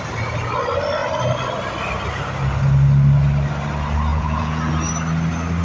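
Diesel engine of a semi truck pulling a loaded flatbed, running under load as the truck accelerates away through an intersection. The engine sound is loudest about two and a half seconds in, and the sound drops off suddenly near the end.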